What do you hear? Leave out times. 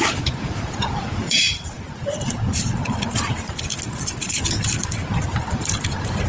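Hand handling noises from rolling spring rolls on a plastic cutting board: soft taps and rustles of the wrappers and filling.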